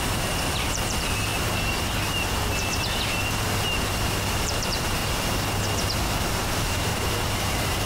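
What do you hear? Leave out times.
Steady rush of falling water with forest ambience.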